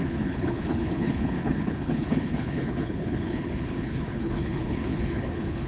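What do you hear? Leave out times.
Empty coal hopper cars rolling past: a steady, continuous low rumble of steel wheels on rail, with a few clicks from the wheel sets.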